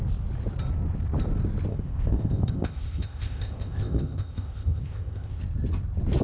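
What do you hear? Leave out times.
A steady low rumble with scattered footsteps and faint voices.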